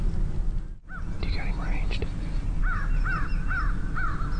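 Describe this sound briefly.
Small birds chirping and calling in short, quick sweeping notes.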